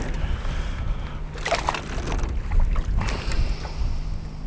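Wind buffeting the microphone in an open fishing boat on the water, a heavy low rumble with a steady low hum under it. Two short splashy rustles break in, about two seconds in and again a second and a half later.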